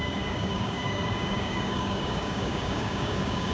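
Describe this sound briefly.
Shinkansen trains (an E3+E2 coupled set and an E5) pulling out of the station: steady running rumble and rolling noise.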